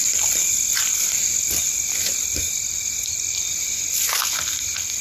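Crickets trilling steadily in a high, faint chorus, with a few soft ticks and a brief rustle about four seconds in.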